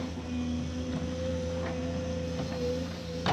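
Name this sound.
diesel engine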